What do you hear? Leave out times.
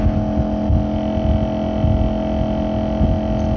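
Steady electrical hum of several tones that never changes, under irregular low bumps and knocks of handling.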